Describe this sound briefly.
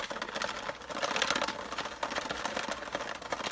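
Small metal ball bearings rattling and sloshing in a plastic bottle of alcohol as it is shaken, a fast clattering that swells in waves, to wash crud out of the worn bearings.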